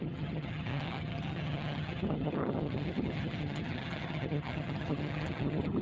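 Wind buffeting the microphone aboard a wooden rowboat, over water splashing as the oar blade dips and pulls.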